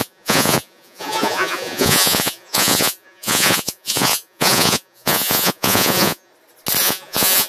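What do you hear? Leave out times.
MIG (wire-feed) welder laying tack welds on steel tube: dozens of short welding bursts, one after another, with silence between them.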